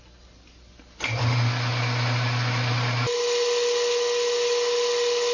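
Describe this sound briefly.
A few light knocks.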